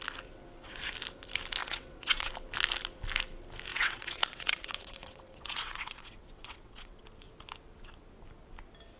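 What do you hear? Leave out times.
Spatula stirring cream cheese into diced peppers, cucumber and raisins in a glass bowl.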